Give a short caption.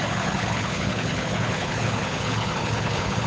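Cummins X15 inline-six diesel engine idling steadily.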